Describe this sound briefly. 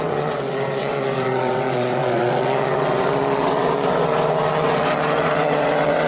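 Racing powerboat engines running hard.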